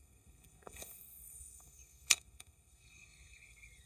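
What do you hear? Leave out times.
Light spinning rod and reel being handled while working a lure.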